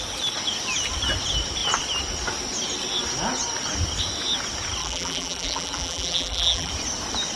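Bush ambience: a steady high-pitched insect trill with many short bird chirps over it, and irregular low rumbling that grows strongest near the end.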